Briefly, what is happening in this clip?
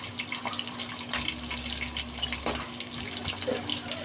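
Pork belly chunks frying in hot oil in a pan: a steady sizzle full of small crackles, with a few louder pops of spattering oil.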